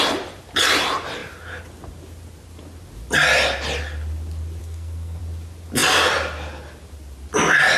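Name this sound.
breathing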